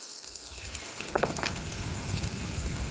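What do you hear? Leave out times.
Raw chicken pieces being handled and rubbed with spices over a metal tray: a few faint, scattered taps and soft handling noises.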